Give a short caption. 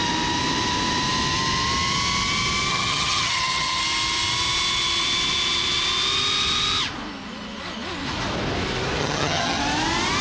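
GEPRC FPV quadcopter's motors and propellers whining steadily, the pitch drifting up and down with throttle, over a low wind rumble on the onboard camera's microphone.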